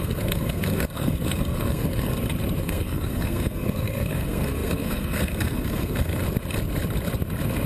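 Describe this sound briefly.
Wind rushing over the microphone of a camera mounted on a hang glider in flight: a loud, steady, low roar.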